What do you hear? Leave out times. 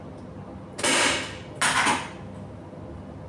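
A hand staple gun firing sharp clacks as the fabric cover is fastened to the wooden bed base.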